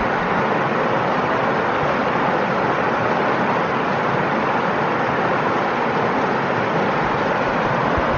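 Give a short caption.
Steady, even rushing of flowing river water, unchanging throughout.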